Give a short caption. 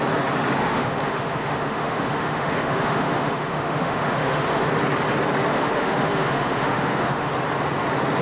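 Road traffic and heavy vehicle engines running steadily.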